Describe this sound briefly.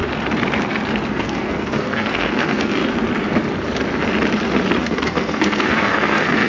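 Mountain bike tyres rolling fast over a loose gravel trail: a continuous crunching crackle, with frequent clicks, knocks and rattles from the bike over stones and bumps.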